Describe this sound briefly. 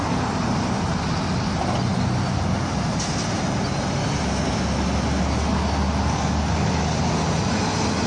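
Heavy motor vehicle engine running close by: a steady, loud rumble with a constant broad noise and low engine tones that drift up and down in pitch.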